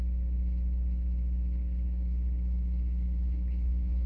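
Steady electrical mains hum in the recording, caused by the laptop being plugged into its charger: a loud, unchanging low drone with a stack of evenly spaced overtones above it.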